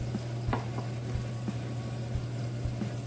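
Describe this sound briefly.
Tomato sauce frying down in a pan with a soft sizzle, and a steady low hum. A chef's knife knocks a few times on a wooden cutting board as it cuts a garden egg (eggplant).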